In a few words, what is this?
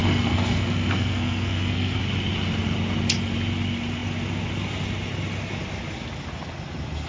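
truck engine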